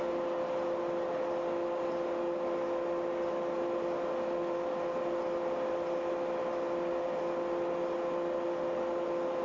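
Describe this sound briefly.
Fatigue-testing rig running as it loads a component.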